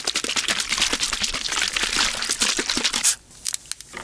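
Plastic makgeolli bottle being opened: the cap is loosened and the carbonated rice wine fizzes and crackles for about three seconds as the gas escapes. A few sharp clicks follow near the end.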